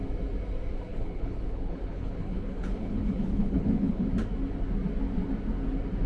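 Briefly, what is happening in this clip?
London Underground Central line 1992 Stock train running between stations, heard from inside the carriage.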